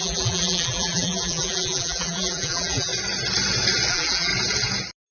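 Canned tuna chunks on sautéed onion and tomato sizzling in oil in a frying pan: a steady high hiss that cuts out for a moment near the end.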